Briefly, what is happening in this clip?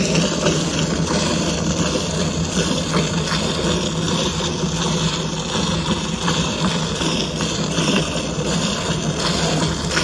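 Hand-milking a sheep.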